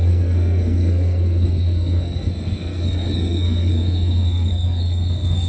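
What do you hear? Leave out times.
ACE commuter train of bilevel coaches rolling into the station over a steady low rumble.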